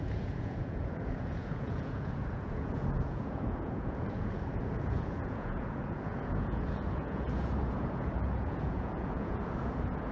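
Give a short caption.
Steady outdoor background noise: a low rumble with hiss over it, unchanging throughout, with no distinct events.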